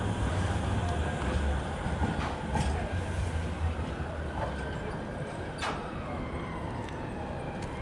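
Bombardier M5000 Metrolink tram running past at low speed on street track: a low rumble with a few sharp clicks of the wheels over rail joints, then a whine that dips and rises again in the second half.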